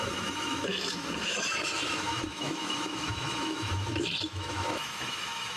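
Bench drill press running steadily while a countersink is brought down lightly into drilled holes in an aluminium panel, deburring them. There are short scraping cuts about a second in and again about four seconds in.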